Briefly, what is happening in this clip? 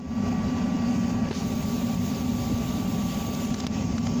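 Fuel-fired forced-air space heater running.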